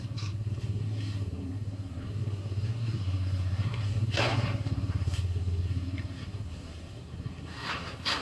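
A motor vehicle's engine, a low steady hum that grows louder to a peak about halfway through and then fades away, like a vehicle passing close by. There is a sharp click at its loudest point and a few short scuffing sounds near the end.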